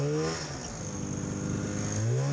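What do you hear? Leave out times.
Polaris snowmobile engine, heard from the rider's seat, revving up and dropping back again and again as the throttle is opened and eased off, with a dozen or so rising surges.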